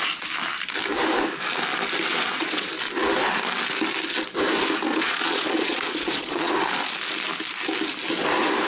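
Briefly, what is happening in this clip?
Dry soap pieces and shavings dusted with cornstarch crunching and crackling as hands squeeze and crush them.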